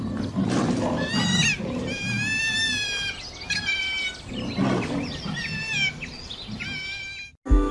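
Giant river otters calling in alarm: a run of loud, high, wavering screams over lower rough growling. These are the mobbing calls the otters aim at a predator, here a jaguar. The calls break off suddenly near the end.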